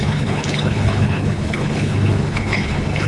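Close-miked chewing and eating: soft, scattered small clicks and wet mouth sounds, over a steady low hum.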